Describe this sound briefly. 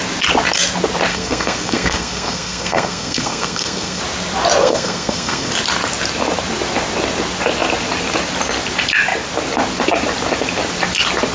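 A person eating braised salmon head from a bowl with a metal spoon: chewing and mouth sounds, with many short sharp clicks scattered throughout.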